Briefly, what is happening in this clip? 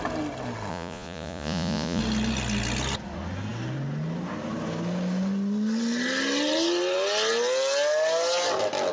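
A run of supercar engines revving and accelerating: a BMW M6 convertible's twin-turbo V8 pulling away.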